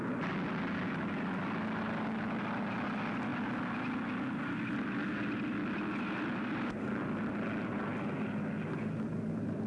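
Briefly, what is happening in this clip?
Open-wheel race car engines running at speed in a steady drone.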